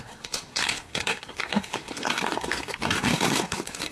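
Clear plastic food pouch crinkling and rustling as it is handled and pulled open, a dense run of irregular sharp crackles.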